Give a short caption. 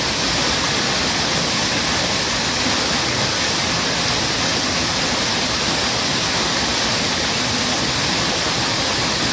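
Fountain jets spraying up and splashing down into a pool, a steady unbroken rush of falling water.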